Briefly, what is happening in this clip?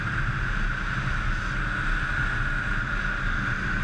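Snowmobile engine running steadily at speed, heard from the rider's seat: a constant low drone with a steady high whine over it.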